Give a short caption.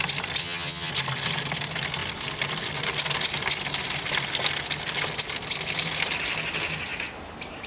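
Oak-bark tanning liquid poured from a jug into a plastic bottle.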